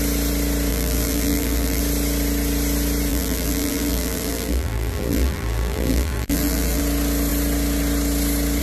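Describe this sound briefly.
Pressure washer running steadily, its motor and pump droning under the hiss of the jet on concrete.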